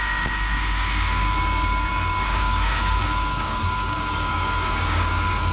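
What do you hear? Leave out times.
A 9/16-inch solid carbide drill boring dry, without coolant, into a brass workpiece spinning at 3000 rpm on a Puma TT2100 CNC lathe. It makes a steady whine over a low machine hum, with a hiss of cutting and flying chips.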